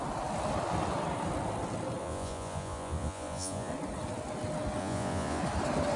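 Wind buffeting the microphone and road noise while riding a bicycle: a steady, flickering low rumble.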